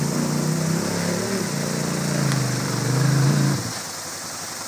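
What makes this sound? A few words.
motorcycle engine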